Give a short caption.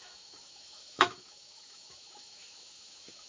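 Wooden mallet striking a metal chisel into a green bamboo pole to cut a hole.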